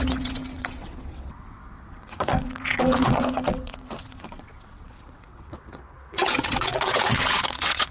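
A car tyre rolling over and crushing brittle objects: a hard plastic yo-yo cracks under it, then seashells crunch and break, with a third, longer run of crunching near the end.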